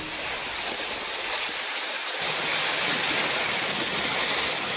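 Water rushing and splashing past the hulls of a Tricat 25 trimaran moving at speed. From about halfway a steady low hum of its outboard motor joins in.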